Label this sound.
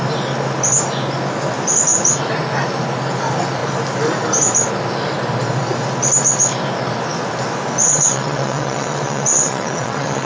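chirps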